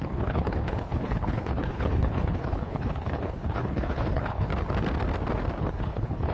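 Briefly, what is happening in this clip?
Steady wind rushing over the microphone of a camera travelling along a road at speed, mostly low-pitched, with no break.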